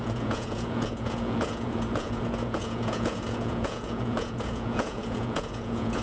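Steady low machine hum with irregular sharp metallic clicks and taps, several a second, from channel-lock pliers working an AC condenser fan blade hub loose on the old fan motor's shaft.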